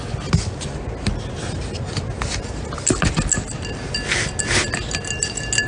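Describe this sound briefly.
Phone being handled and moved about: scattered taps, clicks and rubbing on its microphone.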